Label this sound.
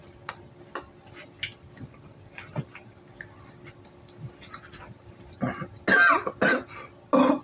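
cough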